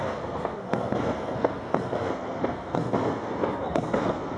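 Fireworks going off in a dense, continuous crackle, with a sharp bang about once a second.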